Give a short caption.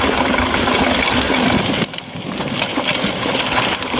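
Mountain bike rattling over rocky singletrack: tyres crunching on gravel and stones, with constant clicks and knocks from the bike jolting over rocks.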